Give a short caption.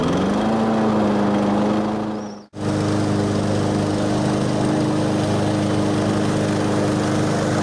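Honda HRX217VKA walk-behind lawn mower's engine running steadily under load while cutting grass.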